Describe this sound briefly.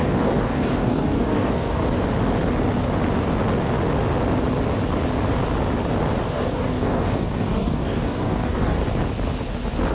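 Steady loud rush of wind and road noise.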